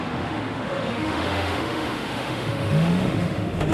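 A classic car driving slowly along a street: steady engine rumble and road noise.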